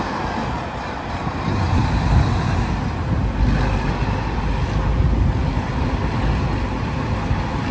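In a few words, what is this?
bus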